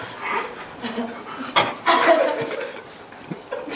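People chuckling and laughing in short bursts, with some talk mixed in.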